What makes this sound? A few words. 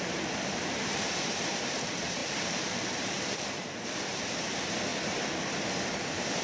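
rain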